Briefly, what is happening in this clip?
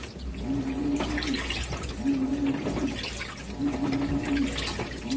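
Electrolux LAI17 17 kg top-load washing machine agitating a load of laundry in water.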